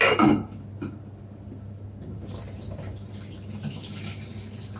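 Pasta cooking water poured from a saucepan into the kitchen sink to drain the pasta, a steady splashing hiss that starts about two seconds in. A short, louder noise comes right at the start.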